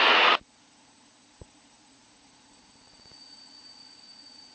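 Steady rushing cabin noise of a Cessna T206 in flight, heard through the headset intercom, cuts off abruptly about half a second in. What is left is a faint steady hum with a thin high whine, and a single small click.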